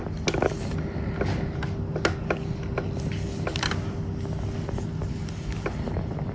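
Steady low background hum with a faint held tone, broken by about a dozen soft, irregular clicks and crackles.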